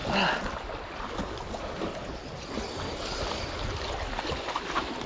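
Wind rushing over the microphone and sea waves washing against the rocks, a steady noisy rush, with a brief louder gust about half a second in.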